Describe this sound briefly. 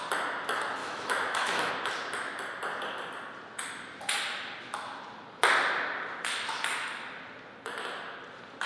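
Table tennis rallies: the ball clicks in quick alternation off the paddles and the table, each hit ringing briefly in the room.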